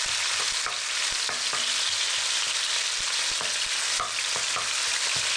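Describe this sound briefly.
Strips of meat frying in hot sunflower oil in a wok.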